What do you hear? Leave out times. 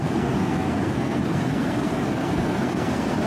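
Ocean surf breaking and washing, with wind rushing on the microphone.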